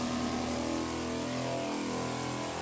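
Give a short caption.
Pneumatic straight-line longboard sander running steadily against body filler, rough-cutting it down with 40-grit paper.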